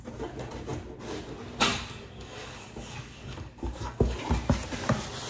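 A large cardboard shipping box is opened by hand, its flaps pulled up and folded back with cardboard rustling. There is a sharp scrape or rip about two seconds in, and a few short knocks and creaks of the cardboard near the end.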